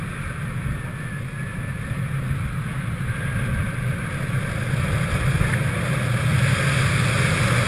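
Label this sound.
wind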